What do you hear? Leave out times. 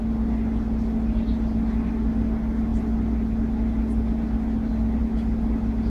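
Steady low hum with constant background noise.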